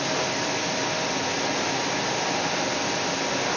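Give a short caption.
Steady running noise inside a Seattle Link light rail car in motion between stations, an even whoosh of wheels, motors and ventilation with a faint steady whine.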